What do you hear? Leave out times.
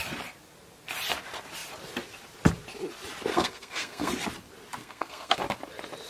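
A sheet of paper and art supplies being handled on a desk: irregular rustles, taps and bumps, with brief pauses.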